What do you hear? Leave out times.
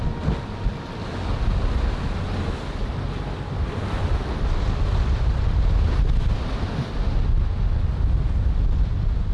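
Wind buffeting the microphone in gusts over the wash of breaking waves.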